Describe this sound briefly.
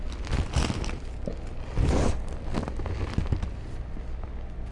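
Hands squeezing and crumbling soft dyed gym chalk: a powdery, crackling crunch.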